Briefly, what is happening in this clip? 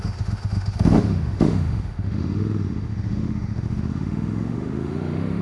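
Ducati 996's 90-degree V-twin engine breathing through a Sil-Motor aftermarket exhaust.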